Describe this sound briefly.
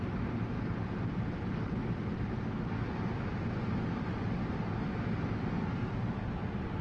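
Steady road noise inside a car's cabin at highway speed: even tyre and engine noise with no change in pace.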